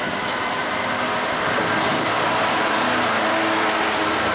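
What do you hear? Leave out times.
Class 66 diesel-electric freight locomotive running past under power.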